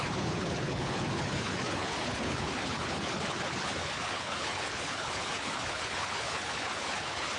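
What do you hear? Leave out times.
Steady heavy rain, an even hiss throughout.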